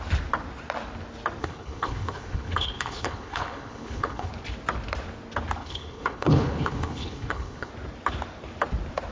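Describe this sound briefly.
Table tennis rally: the ball clicks off rubber-faced rackets and the table in quick succession.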